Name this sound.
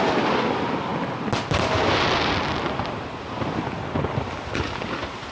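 fireworks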